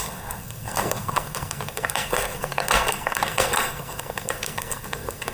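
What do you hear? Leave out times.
Unboxing handling noise from a smart band's small cardboard box: irregular clicks and scrapes as the box is opened and its tray slid out.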